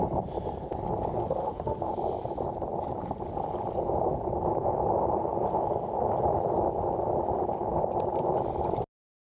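Steady rushing wind-and-water noise on the open fishing boat, cutting off suddenly about eight and a half seconds in.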